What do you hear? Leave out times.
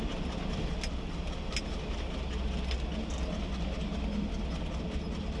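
Chevrolet K5 Blazer's engine running steadily at low speed while the truck crawls down a rocky dirt trail, with occasional sharp clicks and rattles over the rumble.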